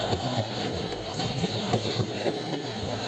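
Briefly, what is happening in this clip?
PKP Intercity ED160 (Stadler FLIRT) electric multiple unit coming through the station.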